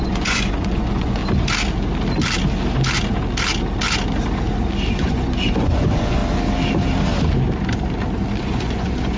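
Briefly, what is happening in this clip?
Steady hiss and low rumble heard from inside a vehicle on a wet road in the rain.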